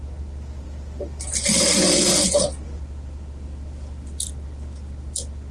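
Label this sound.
sewing machine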